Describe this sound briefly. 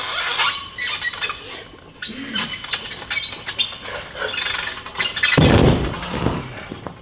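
High bar release attempts in a gym.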